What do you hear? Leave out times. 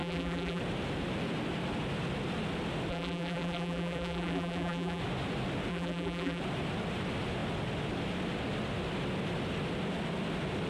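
Relativity Space Aeon R liquid-oxygen/methane rocket engine firing on a test stand during a full-duration hot-fire test: a loud, steady, even rush of exhaust noise that holds constant throughout.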